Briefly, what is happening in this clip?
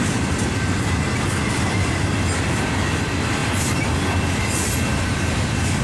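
Double-stack intermodal well cars rolling past: the steady rumble and clickety-clack of steel wheels on the rails.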